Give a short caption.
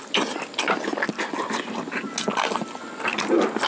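Close-up eating by hand: a man chewing and biting sukha roti with rice and pork, with many irregular sharp mouth clicks and smacks. His fingers tear the dry flatbread and work the rice on the plate.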